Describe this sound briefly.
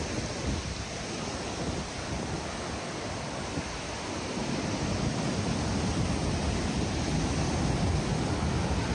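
Steady rushing, rumbling noise of wind and surf at the seaside, heavy in the low end, with wind buffeting the microphone.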